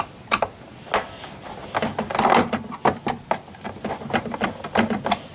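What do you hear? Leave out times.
Small Phillips screwdriver loosening screws in a Roomba 650 robot vacuum's plastic housing: irregular clicks and scrapes of the tip turning in the screw heads.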